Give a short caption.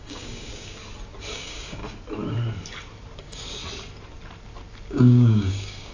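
A man eating a mouthful of stuffed tomato: three short hums of enjoyment, each falling in pitch, with chewing and audible breaths between them.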